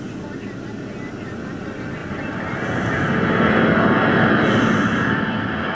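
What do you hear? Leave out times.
Turbofan engines of twin-jet airliners at takeoff power: an Airbus A320-family jet.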